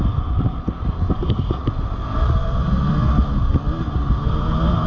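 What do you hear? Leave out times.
Dirt bike engine running as it is ridden along a gravel road, with wind noise on the microphone.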